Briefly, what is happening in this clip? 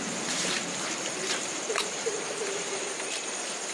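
Water dripping from wet leaves onto the ground after rain, under a steady high-pitched insect drone.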